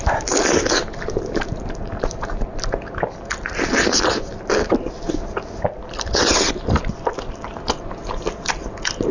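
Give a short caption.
A person biting and chewing braised pig's trotters close to a lapel microphone.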